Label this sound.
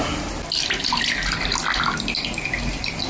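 pouring oil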